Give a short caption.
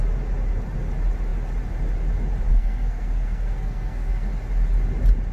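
Car on the move: a steady low rumble of engine and road noise.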